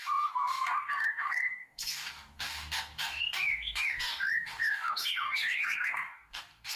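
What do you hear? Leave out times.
White-rumped shama singing loudly: a long, varied run of whistled phrases and fast clicking, chattering notes, broken by a few short pauses.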